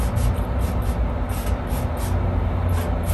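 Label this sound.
spray bottle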